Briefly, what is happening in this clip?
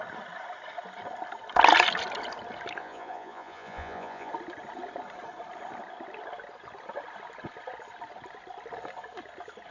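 Water heard through a camera held underwater: a steady, muffled gurgling wash.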